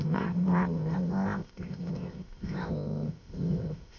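Tabby kitten growling while it eats, a low wavering growl in several bursts with short breaks between them.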